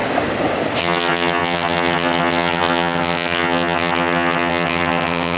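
Ocean surf: a steady wash of waves, with a wave breaking about a second in and slowly washing out.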